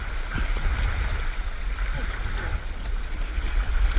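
Fast, shallow mountain river current running and splashing around a wader's legs: a steady rushing of water with a heavy low rumble.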